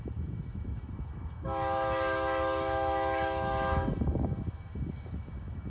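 Diesel freight locomotive's air horn sounding one long blast of about two and a half seconds, a chord of several notes, about one and a half seconds in. Under it runs a steady low rumble from the approaching train.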